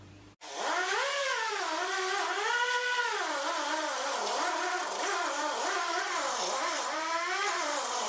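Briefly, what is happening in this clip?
Die grinder with a roll-lock surface conditioning disc polishing a welded-up hole in steel sheet. It is a loud whine that keeps rising and falling in pitch as the disc works the metal.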